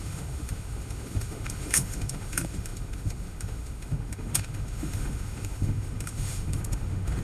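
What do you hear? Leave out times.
Steady low rumble of a car driving on a slushy winter road, heard from inside the cabin, with scattered sharp clicks and rattles.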